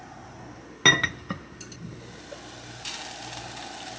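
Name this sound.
frying pan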